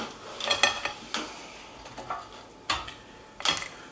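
A few light clinks and knocks, with short pauses between them, as toasted baguette slices are lifted off a metal tray and set down on a ceramic plate.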